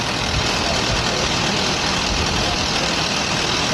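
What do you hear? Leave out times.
A vehicle engine idling steadily: a constant drone that does not change.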